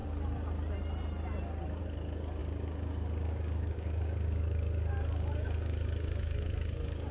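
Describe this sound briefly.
Busy pedestrian street ambience: passers-by talking in the background over a steady low hum.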